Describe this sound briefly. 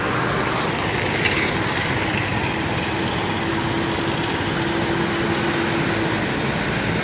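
Road traffic running steadily, slowly growing louder.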